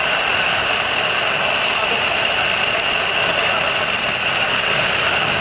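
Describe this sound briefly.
Wood lathe running with a hand chisel cutting the spinning wooden leg: a steady scraping hiss of the cut over the machine's running noise.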